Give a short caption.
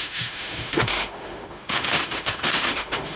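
Brown ink being wiped off a cutting mat: rubbing strokes across the mat's surface in two spells with a short pause between, and a few light taps.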